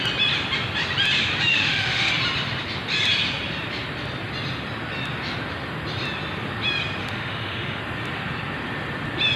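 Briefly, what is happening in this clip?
Forest ambience.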